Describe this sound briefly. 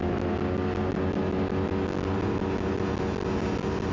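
Motocross bike engines, close to the on-board microphone, held at steady high revs at the starting gate.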